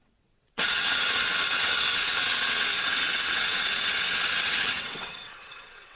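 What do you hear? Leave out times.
Battery-powered saw cutting through plywood.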